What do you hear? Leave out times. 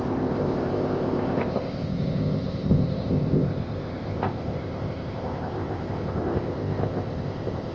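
Motorcycle running along a dirt road.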